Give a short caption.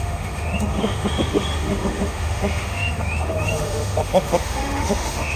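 Aseel chickens in a coop: low clucks.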